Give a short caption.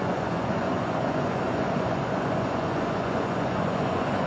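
Gas burner running with a steady, unchanging rushing noise, its flame held against a fireproofed test arch in a fire-resistance test.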